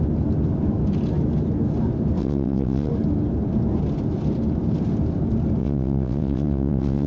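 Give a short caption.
Steady rumble of a passenger train running at speed, heard from inside the carriage: wheels on rail and running gear.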